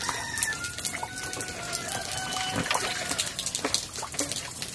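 Pot-bellied pig blowing bubbles with its snout in a rainwater puddle, giving soft bubbling and splashing among the steady patter of rain, with a few faint, drawn-out high calls in the background.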